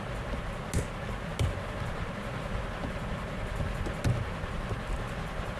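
About five separate sharp clicks from a computer keyboard and mouse while code is being edited, two of them close together near the end, over a faint steady room hiss.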